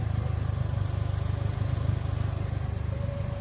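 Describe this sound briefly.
2016 Polaris Slingshot's 2.4-litre four-cylinder engine idling with a steady low hum.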